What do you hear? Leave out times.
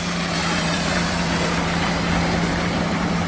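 Heavy lorry diesel engines running, a steady drone with a held low hum.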